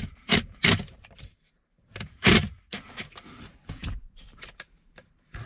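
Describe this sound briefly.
Handling noise from a car's plastic blower motor assembly while a screw is backed out with a hand bit driver: irregular sharp clicks and knocks with brief scrapes, some much louder than others.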